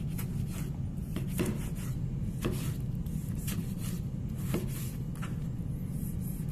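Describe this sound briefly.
Chef's knife slicing through a tomato and knocking on a plastic cutting board.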